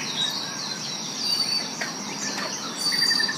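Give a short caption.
Many birds chirping and singing in a dense chorus of short calls, over a steady high hiss.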